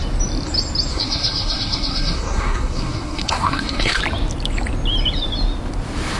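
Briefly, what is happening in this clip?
Lake water splashing and sloshing as a big common carp is released by hand and kicks away with its tail.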